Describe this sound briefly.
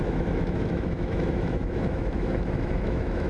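Suzuki Hayabusa's inline-four engine under way at road speed.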